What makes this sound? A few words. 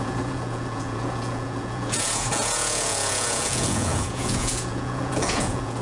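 power drill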